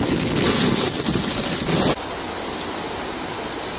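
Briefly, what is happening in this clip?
Steady hiss of rain falling on floodwater.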